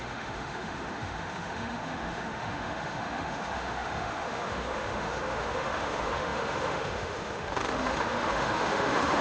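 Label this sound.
tractor engine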